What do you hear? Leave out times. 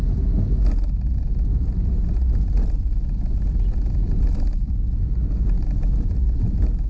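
Steady low rumble of a car driving on a wet road, heard from inside the cabin, with faint ticks now and then.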